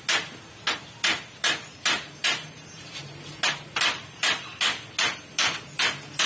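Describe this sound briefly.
A claw hammer striking repeatedly.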